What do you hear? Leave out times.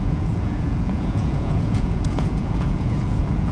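Cabin noise inside a Boeing 737-800 on final approach with flaps extended: a steady low rumble of the engines and rushing air.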